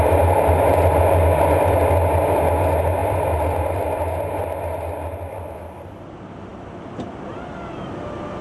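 Steady, loud in-flight drone of engines and rushing air inside an aerial refuelling tanker's boom compartment. It fades to a quieter, lower hum about five and a half seconds in, with two faint clicks near the end.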